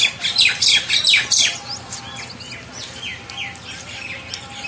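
Small birds chirping: a quick run of rapid, falling chirps in the first two seconds, then fainter scattered chirps.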